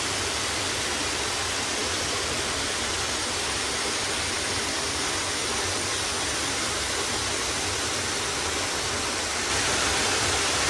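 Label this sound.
noise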